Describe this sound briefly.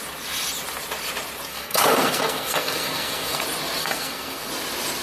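Truck's diesel engine idling steadily while the hydraulic snowplow blade is worked.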